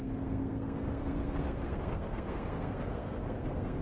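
Motorcycle engine running at steady road speed under heavy wind buffeting on the microphone. A steady engine note fades out about halfway through and comes back near the end.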